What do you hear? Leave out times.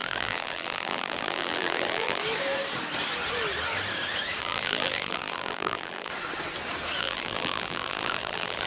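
Electric 1/8-scale RC buggies racing on a dirt track.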